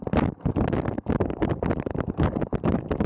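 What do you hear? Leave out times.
Wind buffeting the microphone of a bike-mounted action camera while a cyclocross bike rides over rough grass, with constant jolting knocks and rattles from the bumps.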